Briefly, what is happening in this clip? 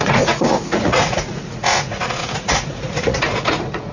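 Canon G1000 inkjet printer working through a print job.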